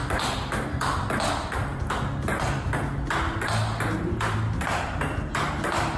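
Table tennis rally: a celluloid-type ball is struck back and forth with rubber-faced bats and bounces on the table. It makes sharp, regular clicks about twice a second.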